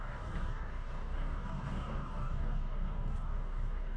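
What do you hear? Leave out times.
Volvo FM4 truck's engine running and road noise while driving, a steady low rumble.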